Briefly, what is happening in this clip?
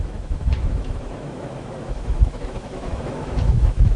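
Uneven low rumbling on the microphone, like air or handling noise, that swells and fades in gusts over a soft background hiss, with a couple of faint clicks.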